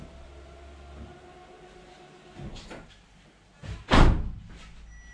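A low steady hum, then a car door shutting once with a loud bang about two-thirds in, followed by a few lighter knocks.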